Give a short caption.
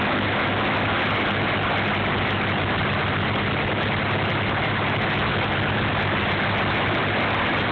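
Avro Lancaster bomber's four Rolls-Royce Merlin V12 engines running close by, a loud, steady drone with a deep engine hum and heavy propeller noise.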